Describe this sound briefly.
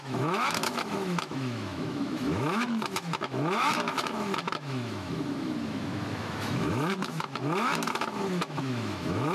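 Lamborghini Huracán LP610-4's 5.2-litre V10, in Strada mode, revved repeatedly in neutral while parked.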